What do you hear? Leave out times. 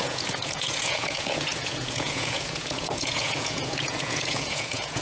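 Half a lemon being pressed and twisted on a plastic hand citrus juicer.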